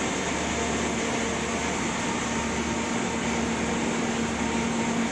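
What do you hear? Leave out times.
Generator set running steadily at rated speed on a light load, a constant engine drone with a steady whine on top. The alternator is putting out 415 V at 50 Hz under its newly fitted Meccalte DER1 voltage regulator.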